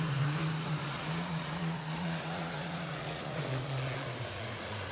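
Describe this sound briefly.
Heavy super stock diesel pulling tractor's engine running loud and steady under load while it drags the weight sled.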